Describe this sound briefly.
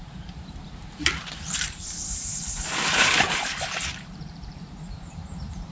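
Casting a feeder rod: a sharp swish as the rod is swung through.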